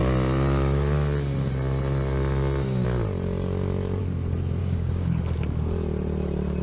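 Kawasaki Z125's single-cylinder 125 cc engine running under way. Its pitch holds fairly steady for about three seconds, then drops and carries on lower.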